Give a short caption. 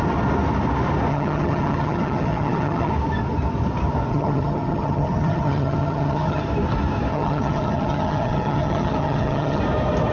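Kawasaki C151 MRT train running along the line, heard from on board.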